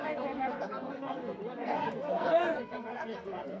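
A crowd of men talking at once: overlapping chatter with no single clear voice.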